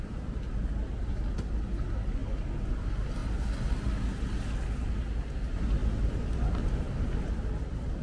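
Steady low rumble of city street traffic, with cars running along the road close by.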